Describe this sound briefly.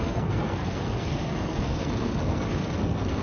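Steady, loud wind rush over a motorcycle-mounted phone microphone at about 100 km/h, covering the bike's engine.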